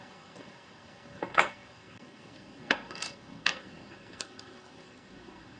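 Hand tools and small hard objects being handled and set down on a wooden workbench: a handful of sharp clicks and clinks, the loudest about one and a half seconds in.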